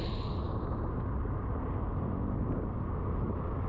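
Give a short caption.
Steady wind rush on a riding motorcyclist's action-camera microphone, over the motorbike's engine and road noise.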